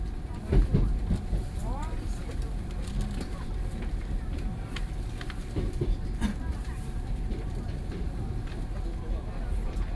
Chungli, Taoyuan - On the train